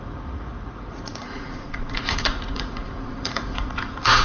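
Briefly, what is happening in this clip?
Typing on a computer keyboard.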